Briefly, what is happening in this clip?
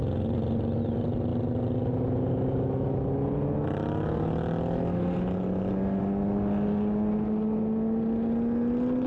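Motorcycle engine accelerating on the road, its pitch climbing steadily.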